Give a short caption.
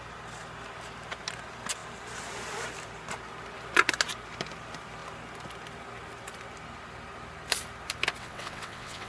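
Items being set down and handled on a desk: scattered light knocks and clatters.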